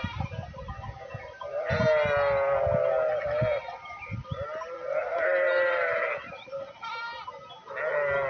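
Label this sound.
sheep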